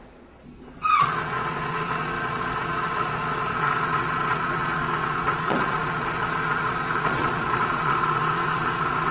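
High-voltage induction coil switched on about half a second in and buzzing steadily as it drives a Crookes tube, with one sharp click near the middle; it cuts off suddenly at the end.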